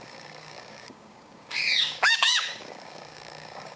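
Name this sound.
parrot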